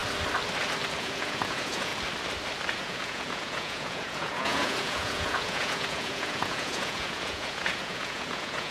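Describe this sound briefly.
Hooves of a herd of cattle and calves walking over a stony dirt track: a steady, rain-like shuffling and crunching patter with scattered small clicks.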